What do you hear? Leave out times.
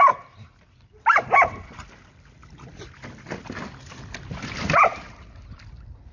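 Dog barking in short bursts during play: single barks and quick runs.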